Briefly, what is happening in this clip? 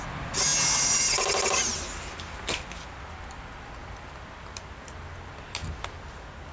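A small screwdriver working at a laptop's metal hinge bracket: scattered light clicks and taps.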